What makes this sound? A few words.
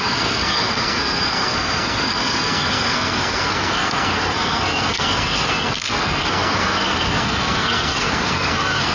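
outdoor ambience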